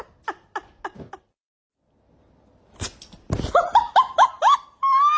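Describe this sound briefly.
A person laughing hard in quick high-pitched bursts, in two fits.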